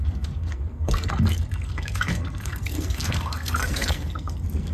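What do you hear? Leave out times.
Water splashing, sloshing and dripping as bok choy is rinsed by hand in a plastic basin of water in a stainless steel sink and lifted out into a plastic colander, with irregular splashes and drips throughout. A low hum sits underneath.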